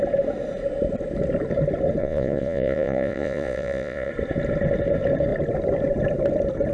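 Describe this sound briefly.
Underwater noise picked up by a dive camera in its housing: a steady drone over a rumbling, rushing wash of water sound.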